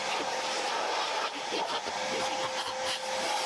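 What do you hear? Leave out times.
Vacuum cleaner running with a steady whine, with many short clicks and scrapes on top.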